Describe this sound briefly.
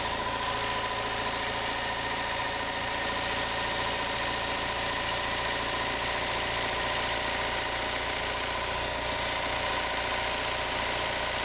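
Freshly rebuilt Fiat 500 F 499cc air-cooled two-cylinder engine idling steadily.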